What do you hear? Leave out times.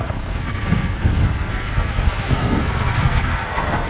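Skis sliding and turning over snow, with wind rumbling on the microphone.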